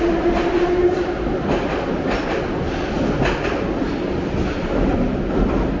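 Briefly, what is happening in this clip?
Metro train pulling out of the station.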